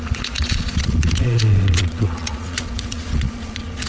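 Scattered light clicks and taps over a steady low hum, with wind rumbling on the microphone.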